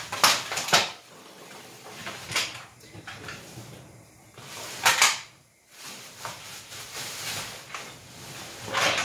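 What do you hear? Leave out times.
Kitchen handling noises.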